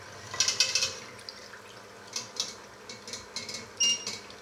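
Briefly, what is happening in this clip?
Electric hand mixer running steadily with its beaters whisking a thin liquid mixture in a stainless steel pot: a constant motor hum and liquid swishing, with the beaters clattering against the pot's metal side at irregular moments.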